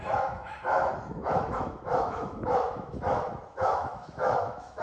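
A dog barking steadily and rhythmically, about nine barks at an even pace of nearly two a second.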